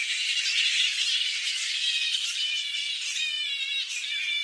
A tree full of bats